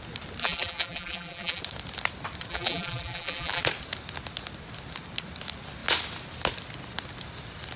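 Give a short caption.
Wood campfire crackling.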